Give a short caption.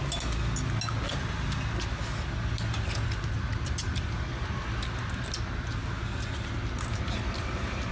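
Metal spoons clinking against ceramic bowls and plates: scattered sharp clinks throughout.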